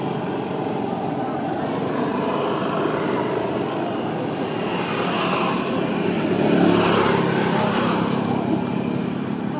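A motor vehicle passing, its sound swelling to a peak about six and a half to seven and a half seconds in and then fading, over steady outdoor background noise.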